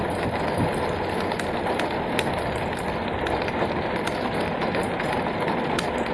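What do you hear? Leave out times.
Rain falling steadily on pavement, with scattered sharp ticks of drops striking close by.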